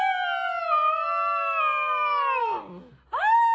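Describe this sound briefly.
A husky-type puppy howls.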